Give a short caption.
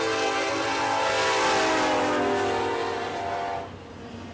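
Freight locomotive air horn sounding a chord in two long blasts.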